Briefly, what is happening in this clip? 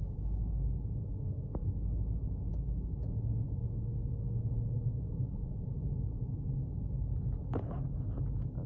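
Car interior noise while driving: a steady low rumble of road and engine noise heard from inside the cabin, with a few faint clicks.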